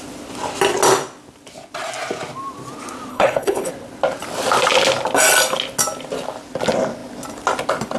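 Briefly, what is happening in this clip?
Kitchen clatter of a chef's knife and a plastic chopping board as diced onion is scraped off the board into a plastic mixing bowl: a run of sharp knocks and taps.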